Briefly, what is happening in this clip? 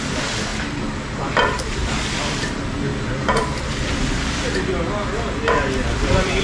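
Metal squeegee pushing wet shampoo foam across a wool rug: a steady fizzing hiss of the lather.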